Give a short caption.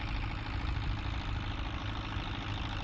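Fiat tractor's diesel engine running steadily as the tractor drives across the field.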